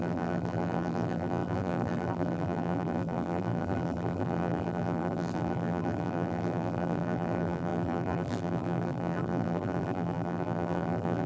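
Steady cabin noise of a WestJet Boeing 737 in flight: jet engine and airflow noise heard through the fuselage, with a steady low hum under it.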